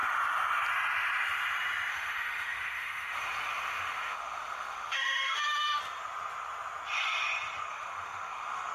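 Sound-fitted OO gauge model HST's running sound fading as the train moves away, then a loud two-tone horn blast from its sound decoder about four and a half seconds in, followed by a shorter, fainter horn blast about two seconds later.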